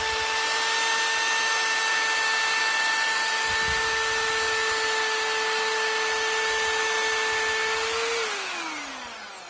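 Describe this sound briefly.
Parkside POF 1200 D3 1200 W plunge router running at speed with a steady high whine.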